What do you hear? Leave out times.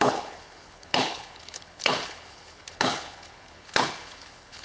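Gränsfors Bruks Hunter's Axe chopping into a hardwood log.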